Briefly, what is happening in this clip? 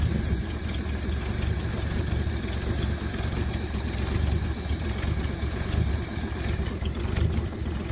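1969 Ford C700 truck's 330 cubic-inch V8 idling steadily. It is running on the fuel left in the carburetor float bowls, with no fuel yet coming from the fuel pump.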